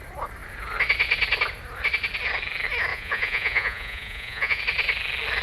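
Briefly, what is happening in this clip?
A chorus of water frogs croaking.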